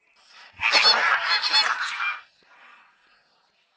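Seagulls calling: a burst of several cries starting about a second in and lasting about a second and a half.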